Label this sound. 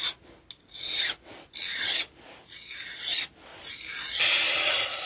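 knife sharpening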